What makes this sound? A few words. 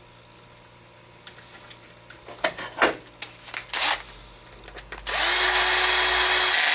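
cordless drill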